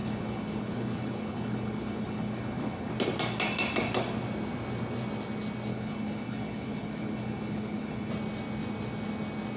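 About six quick, ringing metal taps in a row, lasting about a second, a little over three seconds in: a handheld lemon zester knocked against a stainless steel mixing bowl, over a steady low hum.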